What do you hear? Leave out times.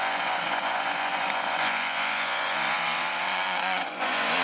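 Honda CRF four-stroke dirt bike engine revving as the bike accelerates past, pitch rising and falling.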